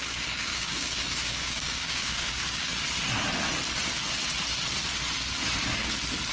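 Chicken breasts frying in oil in a pan, a steady sizzling hiss.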